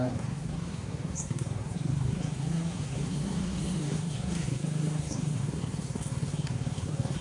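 Outdoor ambience: a few short, high bird chirps and, between 6 and 7 seconds in, a faint row of evenly spaced ticks, over a steady low hum.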